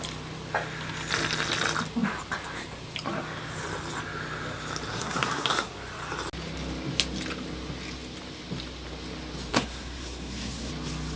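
Hot tea sipped and slurped from a glass, with a few sharp clicks and a steady low hum underneath.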